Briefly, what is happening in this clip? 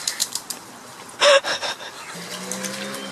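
Lake water splashing as a man scoops it up with his hands and splashes it onto himself.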